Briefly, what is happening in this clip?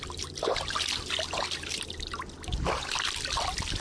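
Hands splashing in river water, scooping it up and letting it dribble and spatter back, as when rinsing the hands.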